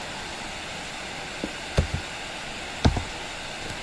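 A few sharp clicks of computer keyboard keys and a mouse button, the clearest about two and three seconds in, over a steady hiss of microphone noise.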